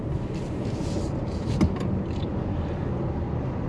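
Car driving in city traffic, heard from inside the cabin: a steady low rumble of engine and road noise, with a single sharp click a little under two seconds in.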